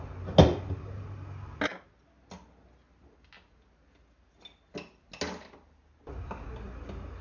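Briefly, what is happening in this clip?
Sharp metal clicks and clinks of a screwdriver and small steel parts being worked loose on the head of an 1884 Singer fiddle-base sewing machine.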